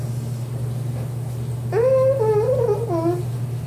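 A steady low hum, with one high wordless vocal sound about two seconds in, lasting about a second and a half: it rises, wavers and then falls away.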